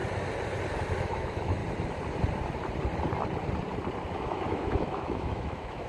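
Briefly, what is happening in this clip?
Semi truck's diesel engine running steadily at low speed.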